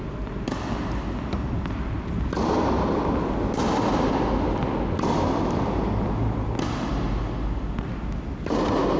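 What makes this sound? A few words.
tennis ball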